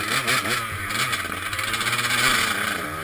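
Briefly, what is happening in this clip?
Dirt bike engine under constant throttle changes.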